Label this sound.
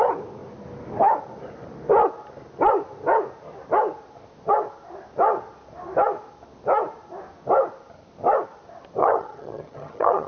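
dog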